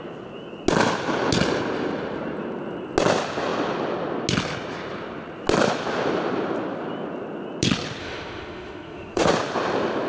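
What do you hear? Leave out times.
Multi-shot firework cake firing aerial shells one after another.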